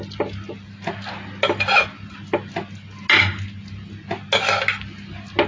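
Metal spoon clinking and scraping against a metal saucepan and a glass baking dish as thick béchamel is scooped out and spread over pasta: a run of separate knocks and scrapes, the loudest about three seconds in.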